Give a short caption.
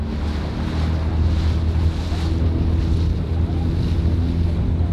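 A motor launch's engine running and speeding up.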